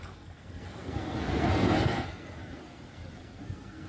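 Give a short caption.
Small sea waves washing and lapping in shallow water at the shoreline, with wind buffeting the microphone.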